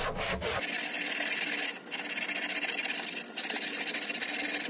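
Sandpaper being rubbed by hand back and forth over a turned wooden spindle in quick, even strokes, starting just under a second in, with brief pauses about two and three and a half seconds in.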